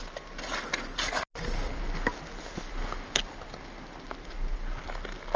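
Footsteps crunching on snow, soft and irregular, with scattered light ticks. The sound drops out completely for a moment about one and a half seconds in.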